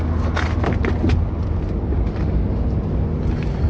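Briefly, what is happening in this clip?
A Ford's driver door being opened and someone climbing in.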